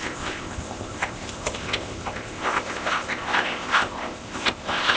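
Rustling and scraping of vine cord being pulled and tied around wooden bed slats, with scattered light clicks of the poles knocking.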